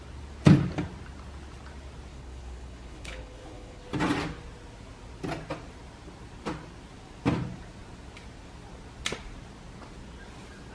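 Several separate knocks and thumps at irregular intervals, the loudest a sharp one about a second in, over a faint steady low rumble.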